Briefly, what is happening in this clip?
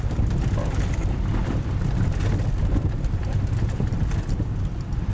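Car driving slowly along an icy, snow-packed street, heard from inside the cabin: a steady low rumble of engine and tyres.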